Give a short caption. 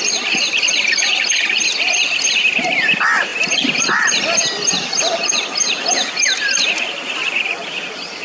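Blue-tailed bee-eaters calling: short rolling calls, about ten in all at irregular intervals.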